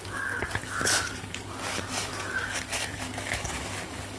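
Thin wrapping crinkling and crackling in small clicks as it is pulled by hand off glass test tubes. A crow caws faintly a few times in the background.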